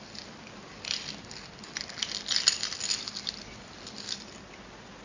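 A pile of tangled costume jewellery necklaces, chains and beads, jingling and clinking as one necklace is pulled out of it. The jingling starts about half a second in and dies away near the end.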